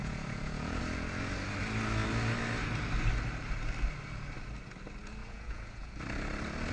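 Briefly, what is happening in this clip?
Yamaha WR250F four-stroke single-cylinder enduro bike ridden along a dirt track, engine revs rising and falling as the rider works the throttle, heard through a helmet-mounted camera with wind rushing over the microphone.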